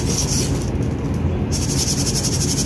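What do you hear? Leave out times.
Leg servo motors of a SpotMicro quadruped robot dog whirring and buzzing as it walks and shifts its legs.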